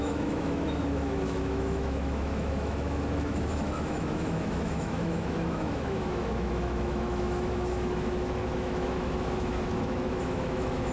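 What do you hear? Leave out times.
Volvo B9TL double-decker bus's diesel engine and drivetrain heard from inside the passenger cabin, a steady rumble with a pitch that rises and falls several times as the bus accelerates and changes speed.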